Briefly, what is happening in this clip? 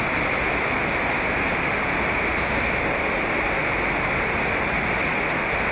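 Underground stream cascading through a cave passage: a steady, loud rush of falling water.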